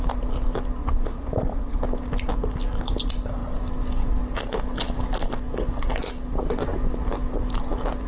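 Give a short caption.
Close-up crunching and chewing of chocolate-coated ice cream cakes: the hard chocolate shell cracks and crackles in many small sharp snaps.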